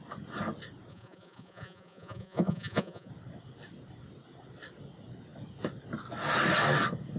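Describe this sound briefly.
Paper being handled with scattered light taps and rustles.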